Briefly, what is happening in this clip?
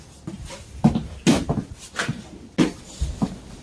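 Heavy footsteps of rubber boots on wooden boards.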